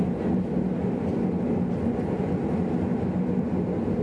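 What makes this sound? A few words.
tram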